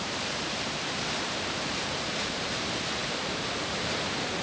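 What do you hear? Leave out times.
Waterfall with turbulent, churning river water pouring over rock: a loud, steady rush of white water.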